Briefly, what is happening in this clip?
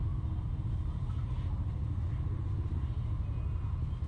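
Steady low rumble of street noise from motorbike traffic, with no break.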